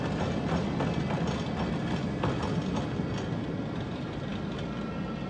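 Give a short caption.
Tram running along the track: a steady rolling rumble with irregular clicks and clacks from the wheels on the rails, and a faint thin whine.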